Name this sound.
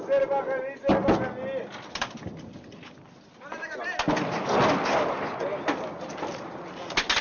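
gunfire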